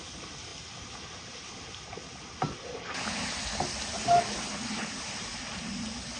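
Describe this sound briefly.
Sliced potatoes deep-frying in hot oil in a wide black pan.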